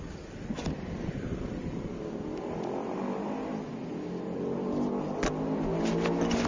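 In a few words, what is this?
engine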